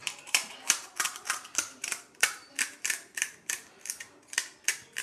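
Crisp fried pani puri shells crackling as a thumb pokes through and breaks open their tops: a run of sharp, crunchy cracks, about four a second.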